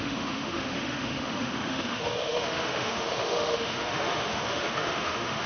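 Water from a garden hose wand running into a plastic stock tub, a steady rushing splash.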